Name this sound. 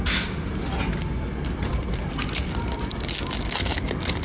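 foil wrapper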